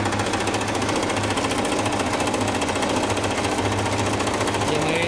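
Singer 8280 electric sewing machine running steadily at speed, its needle mechanism ticking rapidly and evenly as it stitches through fabric.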